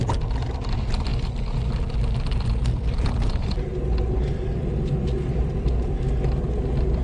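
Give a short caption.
Wind buffeting the microphone of a Koga gravel bike in motion, over steady tyre rumble and crackling gravel crunches from the dirt path.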